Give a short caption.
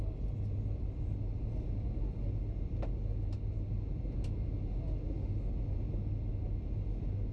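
Steady low rumble of a Boeing 737-900 in flight, heard from inside the passenger cabin: airflow and engine noise on the approach, with a few faint clicks.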